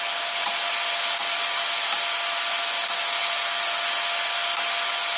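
Small slide DIP switches on a circuit board being pushed back one at a time with a pen tip: about seven sharp little clicks at uneven intervals. Under them runs a steady fan-like hiss with a faint whine.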